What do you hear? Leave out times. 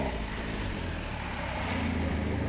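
Turbocharged Honda Civic engine running as the car creeps along.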